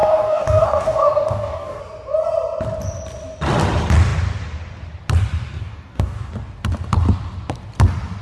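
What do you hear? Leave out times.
Basketball bouncing again and again on a hardwood gym floor, each bounce echoing in the hall, with a few short high sneaker squeaks.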